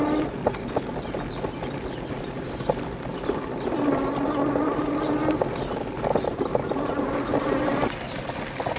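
E-bike rolling along a packed dirt trail, its tyres and frame rattling and knocking over small bumps. The electric drive motor whines steadily in three stretches of a second or two each, the last ending a little past the middle.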